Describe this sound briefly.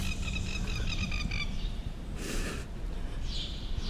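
Forest ambience of birdsong over a low steady rumble.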